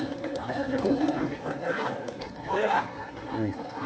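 Spectators' overlapping voices at an outdoor volleyball match: chatter and calls from several people at once, with a brief louder moment about three seconds in.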